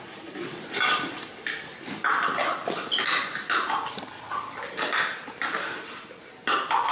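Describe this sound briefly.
Plastic toys knocking and clattering irregularly as toy cups, spoons and rings are handled on a tiled floor.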